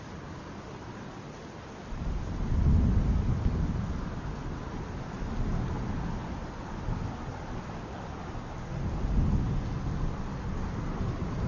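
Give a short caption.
Steady rain falling.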